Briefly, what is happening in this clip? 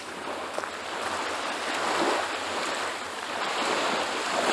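Small Baltic Sea waves washing onto a sandy shore.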